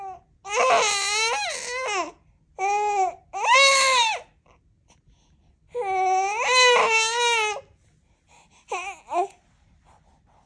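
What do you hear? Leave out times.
Young baby fussing and crying in a run of short, wavering high-pitched wails with brief pauses: irritated crying while straining to roll over from its tummy.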